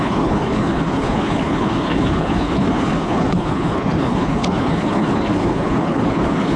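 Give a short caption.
Blizzard wind and vehicle noise.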